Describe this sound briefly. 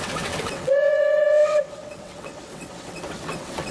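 ÖBB class 298 narrow-gauge steam train running, a steady rolling noise with an even rhythmic beat.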